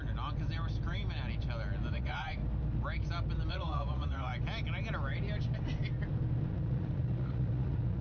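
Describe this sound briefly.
Steady low drone of a Kenworth semi truck's engine and road noise, heard inside the cab while driving. Voices talk over it at intervals.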